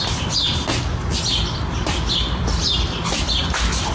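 A small bird chirping over and over, short falling chirps about twice a second, with a few sharp scuffs or footsteps on concrete toward the end.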